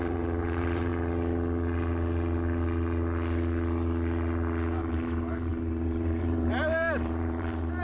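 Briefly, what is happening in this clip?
Banner-towing single-engine light aircraft, its piston engine and propeller droning steadily as it flies past.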